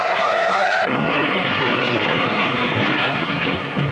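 Car crash: a steady squeal for about a second, then a sudden switch to a loud rumbling noise as the car skids and rolls over on dirt.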